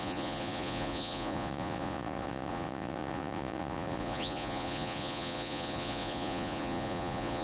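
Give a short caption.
High-speed air-turbine dental handpiece with a round bur running against a typodont tooth as the access cavity is widened, a high hissing whine whose pitch rises and falls under load.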